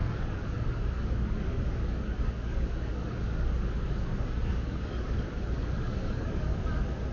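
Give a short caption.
Steady city street traffic noise: a continuous low rumble of passing cars and buses, with background voices.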